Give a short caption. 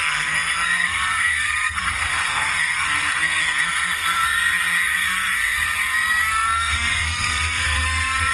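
Onboard sound of a 100cc two-stroke racing kart engine at high revs.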